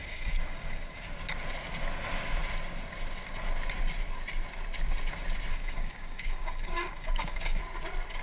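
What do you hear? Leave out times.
Mountain bike descending a rough dirt trail: steady rumble of tyres and rattling frame with wind buffeting the helmet-mounted microphone.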